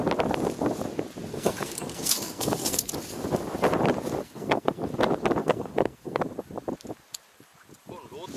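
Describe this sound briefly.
Wind buffeting the microphone of a camera mounted on a semi-crawler tractor, in loud surging gusts with crackle, over the tractor and its rear-mounted levee-coating machine working the soil.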